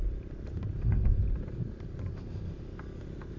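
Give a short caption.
Honda ADV 160 scooter's single-cylinder engine running at low speed as it rolls over a sandy dirt track.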